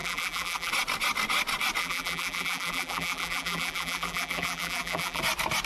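Gerber Freescape folding bow saw cutting through a log: fast, even rasping strokes, cutting on both push and pull, several a second. The sawing stops near the end.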